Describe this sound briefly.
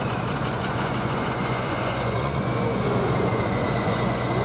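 A John Deere hot farm pulling tractor's 466-cubic-inch turbo diesel idles after its pull.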